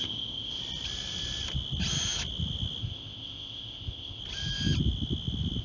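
Steady high-pitched drone of insects in the field, with four short noisy bursts from the tool work on the blind's stairs, the longest near the start and the last about four and a half seconds in.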